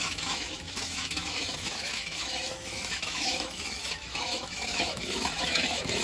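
Long metal spatula scraping and clinking against a large iron kadai while stirring a thick, bubbling mix of powder and sugar syrup for burfi, with irregular scrapes and knocks throughout.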